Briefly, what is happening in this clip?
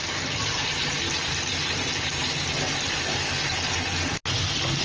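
Rui fish steaks sizzling as they fry in hot mustard oil in a nonstick pan, with a few light spatula scrapes as the pieces are turned.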